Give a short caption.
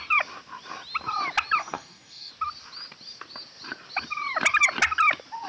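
Sharp knocks and scrapes of a khukuri blade chopping and shaving a wooden stick, with farmyard fowl calling between the strokes. Later, the rasp of a hacksaw cutting the wood.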